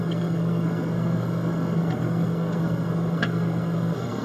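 Steady low hum of a farm machine running, heard through the hall's speakers from the projected video, with a few faint ticks. The hum stops shortly before the end.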